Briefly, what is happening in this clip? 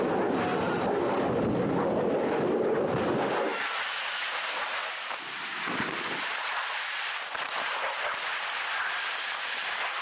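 Two jet cars' turbine engines running.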